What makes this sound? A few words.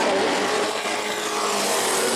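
race car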